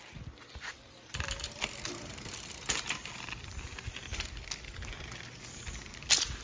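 Small children's bicycle rolling over concrete: a low tyre rumble with scattered clicks and light rattles.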